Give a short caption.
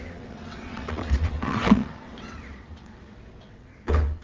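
A metal spoon scrapes and stirs chopped coconut pieces around a metal kadai as they roast, in several separate strokes.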